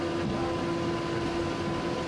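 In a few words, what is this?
machine hum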